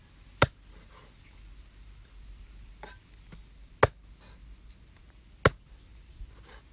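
Meat cleaver chopping raw frog pieces on a round wooden chopping block: a few sharp single chops, unevenly spaced one to two seconds apart, with lighter taps between.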